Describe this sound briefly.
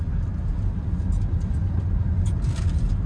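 Steady low rumble of a road vehicle on the move, engine and road noise.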